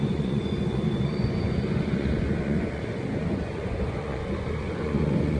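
Antonov An-2 biplane's nine-cylinder radial engine running at full takeoff power, a deep steady drone. It dips a little midway and grows louder again near the end as the plane lifts its nose off the runway.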